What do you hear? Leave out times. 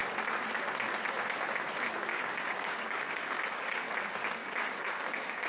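Audience applauding steadily, with one nearer pair of hands clapping at an even beat above the rest.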